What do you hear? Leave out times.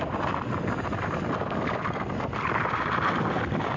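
Wind buffeting the microphone of a moving vehicle, with road and engine noise underneath.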